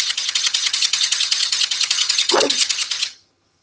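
Rapid dry-fire trigger clicks from an AR-15 fitted with a Mantis Blackbeard auto-resetting trigger system, about ten clicks a second, stopping a little over three seconds in.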